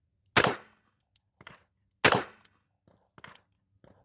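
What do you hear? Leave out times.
Henry Big Boy Revolver firing .38 Special rounds.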